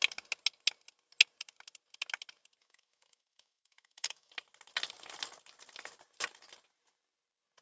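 Spatula stirring a thick peel-off mask paste in a glass bowl: a quick run of sharp clicks and taps against the glass, then after a pause a longer scraping, squelching stretch as the paste is worked and scooped.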